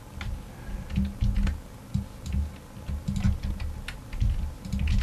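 Computer keyboard keystrokes and clicks, light and irregular, with dull low knocks under them.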